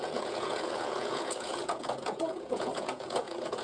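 Two Beyblade Burst spinning tops, Z Achilles and Winning Valkyrie, spinning and skittering in a plastic Beyblade stadium. They make a steady whirring rattle broken by a few sharp clacks.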